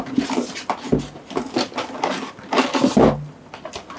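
Handling and unpacking of a toy figure's box: light clicks, taps and rustles of the packaging, with a louder knock a little after three seconds and another near the end.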